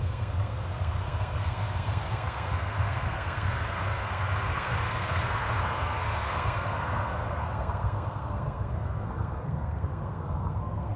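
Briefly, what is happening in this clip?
Boeing 737 jet engines running as the airliner rolls along the runway, with a steady low rumble underneath.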